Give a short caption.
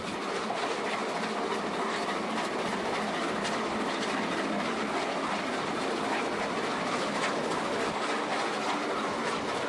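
Steady running noise of a train, heard from an open window of a timber-bodied carriage: wheels on the rails under a continuous rush of noise.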